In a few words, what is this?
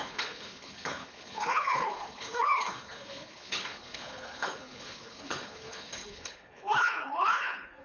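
child voice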